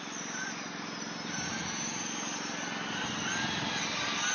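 Small radio-controlled dirt oval race cars running a slow pace lap, with the whine of their electric motors rising and falling in pitch as they circle the track.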